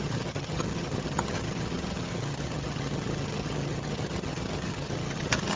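Steady low rumble and hiss of a trail camera's microphone, with a few faint clicks about half a second in and again near the end.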